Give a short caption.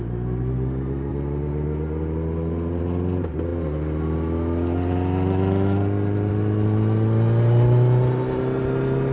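Kawasaki ZX-14R's inline-four engine with an Akrapovič muffler, giving a deep exhaust note under way.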